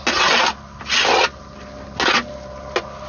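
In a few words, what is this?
household chores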